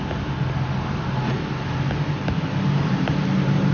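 Steady low background hum, with a few faint light taps of a stylus writing on a tablet screen.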